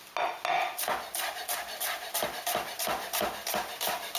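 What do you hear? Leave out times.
Chef's knife slicing asparagus spears on a plastic cutting board in quick diagonal cuts.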